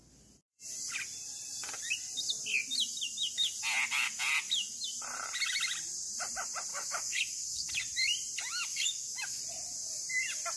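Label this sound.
myna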